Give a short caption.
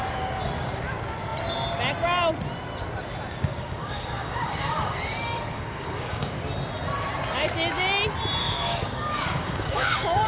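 Volleyball rally.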